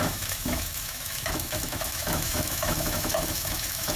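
Sliced onions sizzling in oil in a nonstick frying pan, stirred with a spatula that scrapes and taps against the pan now and then.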